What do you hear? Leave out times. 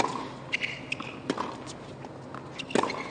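Tennis balls being hit in rallies on a hard court.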